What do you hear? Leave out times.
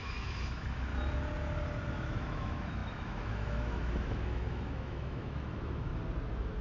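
Road traffic: cars and buses driving past with a steady engine rumble.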